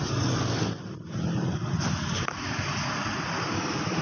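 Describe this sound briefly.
Steady low hum of a car.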